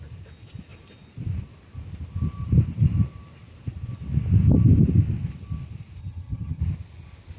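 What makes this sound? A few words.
wind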